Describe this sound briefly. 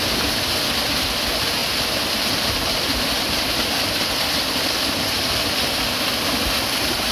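Small waterfall cascading over a rock face.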